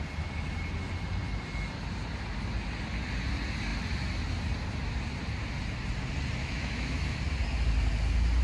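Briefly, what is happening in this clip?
Steady hum of distant city road traffic.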